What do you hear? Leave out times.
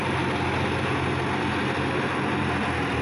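Sonalika DI-50 RX Supreme tractor's diesel engine running steadily under load as it pulls a tillage implement through wet ground.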